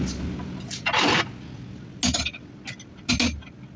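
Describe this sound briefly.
Metal lathe parts and tools being handled and set down: scattered clinks and knocks.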